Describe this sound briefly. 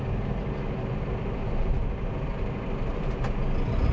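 Massey Ferguson 5S.145 tractor's four-cylinder diesel engine running steadily, heard from inside the cab, while the front loader's hydraulics lower the raised arms at full hydraulic flow.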